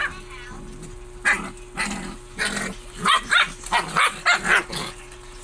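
Husky puppy vocalizing in a string of short yips and grumbles during play, most of them bunched about halfway through.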